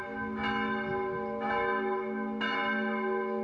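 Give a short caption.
Church bells of the Protestant church in Binz ringing: strikes follow in a steady, rapid rhythm and overlap over a lasting hum.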